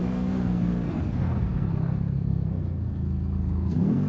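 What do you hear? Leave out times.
Stock Can-Am Maverick side-by-side's engine heard from on board while driving hard on a dirt track, the revs climbing and falling again and again as it accelerates and lets off.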